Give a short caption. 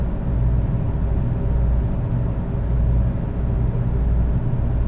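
Steady low hum of a room air-conditioning unit running, an even drone with a buzzy edge that doesn't change.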